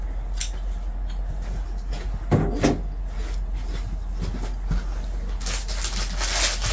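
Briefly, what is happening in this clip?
Trading card packs being opened and handled.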